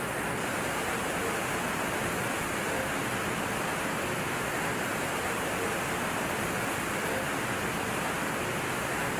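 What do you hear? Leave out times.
Steady hiss of a car paint booth as robotic rotary-bell atomizers spray a body shell.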